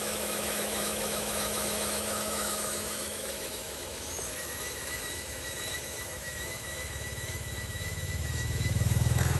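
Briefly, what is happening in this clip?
Radio-controlled model dump truck loaded with soil driving on a wet dirt road, its electric motor and gears whining. The sound grows louder as the truck nears.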